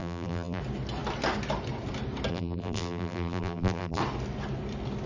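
Pliers working on a wire on a worktable: a few sharp clicks and snips, the loudest about three and a half seconds in, over a steady low hum.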